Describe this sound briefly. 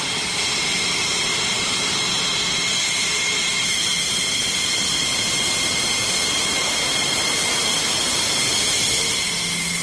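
Fighter jet engines running at low taxi power: a steady rushing noise under a high, even whine. The whine jumps abruptly to a new pitch several times.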